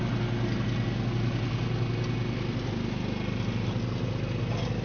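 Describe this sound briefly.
Husqvarna Rider ride-on mower's engine running steadily under load, its front-mounted deck cutting tall rough grass and weeds.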